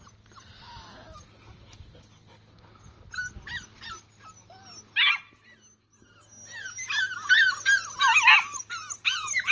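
A litter of Bearded Collie puppies whining and yipping in short, high-pitched squeals. The cries are scattered at first, with one loud cluster about four and a half seconds in, then many overlapping whines crowd together in the last three seconds.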